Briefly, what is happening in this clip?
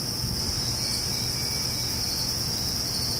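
A steady chorus of night insects: one continuous high-pitched trill that keeps on without a break.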